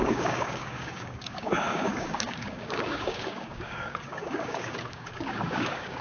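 Kayak paddle dipping and pulling through river water, with splashing and water lapping at the hull, the swells coming every second or two.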